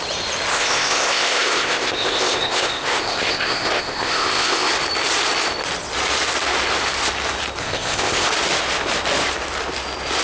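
Nylon beach-umbrella canopy and its carry bag rustling and crinkling in uneven swells as the folded umbrella is stuffed into the bag, with a few sharp knocks of the frame about three seconds in.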